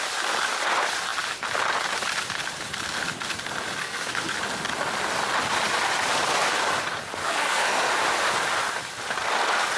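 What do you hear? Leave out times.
Edges scraping and hissing over packed, groomed snow while riding downhill, swelling and fading with each turn, mixed with wind on the microphone.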